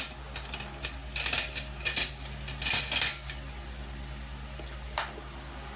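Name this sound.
cutlery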